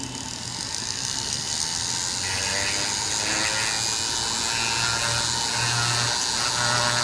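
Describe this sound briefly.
High-speed rotary grinder running a small abrasive cartridge roll against the edges of a two-stroke cylinder's ports, chamfering off the sharp edges.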